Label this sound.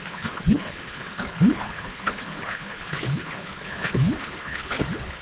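fishing lure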